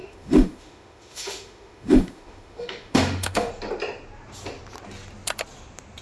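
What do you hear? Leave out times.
Two wrenches clicking and knocking on a split AC's half-inch copper refrigerant pipe flare joint as its flare nut is tightened, with three heavier knocks and two short metallic pings.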